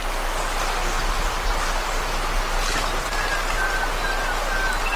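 Cloud-forest ambience with a steady hiss. In the second half a bird whistles a series of about six short, evenly spaced notes on nearly one pitch, each slightly lower than the last. There are a couple of faint clicks.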